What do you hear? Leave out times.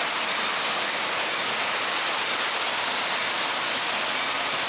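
Märklin HO model train running along the track, heard from a camera riding on it: a steady, even rushing hiss of the wheels and running gear on the rails.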